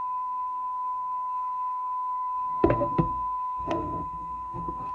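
A steady 1 kHz test tone coming out of a Maxcom 20E CB radio's receiver, the demodulated audio of the signal generator's S9 test signal during receive alignment. A few sharp clicks and knocks from handling the set come about three seconds in, with smaller clicks and scrapes over the next two seconds.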